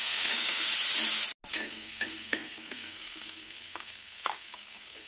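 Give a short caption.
Thin slices of beef sizzling loudly as they fry in a hot pan, with a spatula scraping and tapping against the pan as they are stirred.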